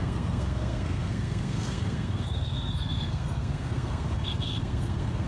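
Motorcycle riding slowly through heavy road traffic, its engine and road noise a steady low rumble on a helmet-mounted microphone. Short high-pitched beeps sound twice, around the middle and about a second later.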